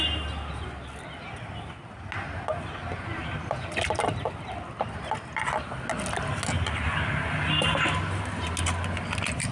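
A knife cutting potatoes over a plastic board, with a string of sharp clicks and knocks, as pieces drop into an aluminium pressure cooker. A chicken clucks briefly at the start and again about 7.5 seconds in. Near the end the pressure cooker's lid is fitted and locked with a metal clatter.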